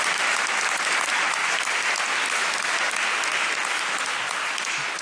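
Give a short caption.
Audience applauding.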